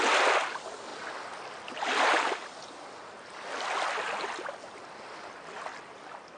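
Rushing noise that swells and fades three times, each swell a second or so long, over a steady hiss. The first two swells are the loudest.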